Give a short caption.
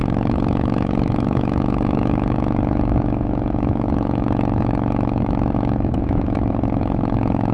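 Harley-Davidson Forty-Eight's air-cooled 1200 cc V-twin running through a Vance & Hines aftermarket exhaust. It pulls away and accelerates, rising in pitch through three upshifts, each a short break in the engine note.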